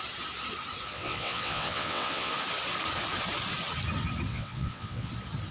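Steady rushing outdoor noise of sea water lapping at a rock seawall mixed with wind, with gusts buffeting the microphone about three and a half to five and a half seconds in. A faint steady high whine runs underneath.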